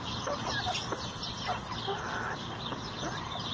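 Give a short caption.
A flock of chickens clucking softly while they peck at a heap of cut grass, in quick runs of short clucks.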